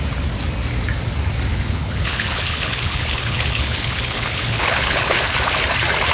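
Water from a tiered cast-iron fountain splashing and trickling into its basin, coming in suddenly about two seconds in and growing louder near the end, over a low steady rumble.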